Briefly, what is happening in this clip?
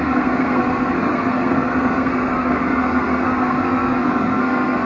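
A large engine runs steadily, a droning hum made of several constant tones.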